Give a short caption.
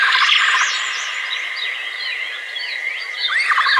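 A chorus of wild birds chirping and singing, with many short high chirps.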